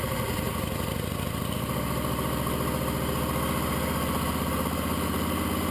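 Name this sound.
motorcycle engine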